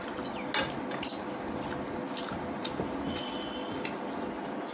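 Sharp clinks against a china plate as rice and curry are eaten by hand, the two loudest about a second in, then a few lighter ticks, over a steady low hum.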